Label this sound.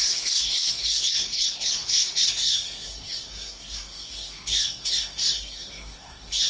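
parakeet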